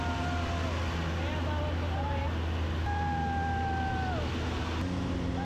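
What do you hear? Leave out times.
Engine of an open-top jeep-type utility vehicle running as it drives over a gravel riverbank, its revs rising and falling a few times.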